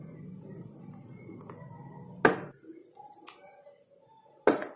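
Steel ladle clinking against the bowls as rice batter is ladled out: two sharp, ringing clinks about two and four and a half seconds in, with a few lighter taps between. A faint low hum stops about halfway through.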